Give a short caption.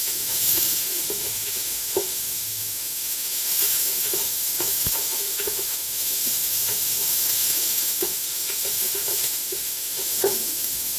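Garlic and onion sautéing in olive oil in a hot pan, sizzling steadily while being stirred, with a few sharp knocks of the utensil against the pan.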